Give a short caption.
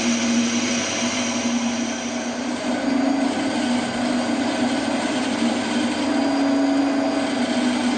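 Optimum bench metal lathe running, its spindle turning a large round workpiece while the tool takes a cut.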